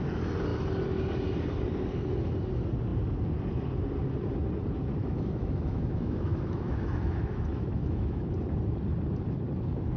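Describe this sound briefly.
Continuous street traffic noise, with vehicles running and passing.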